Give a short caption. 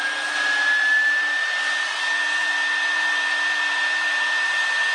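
CNC router spindle running and cutting wood: a steady high whine over a noisy cutting hiss, with motor tones gliding up and down as the axes move.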